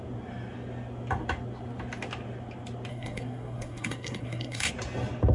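A metal ice cream scoop clicking and scraping against a stainless steel mixing bowl and a metal muffin tin as sticky dough is scooped out and dropped into the cups. There are scattered light clicks, and a louder dull thump near the end.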